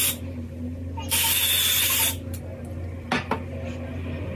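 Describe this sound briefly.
Got2b Glued Blasting Freeze Spray, an aerosol hairspray can, spraying onto hair in four hissing bursts.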